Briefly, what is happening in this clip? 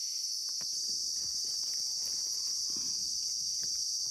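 Steady, high-pitched insect chorus droning without a break, with a few faint clicks and rustles underneath.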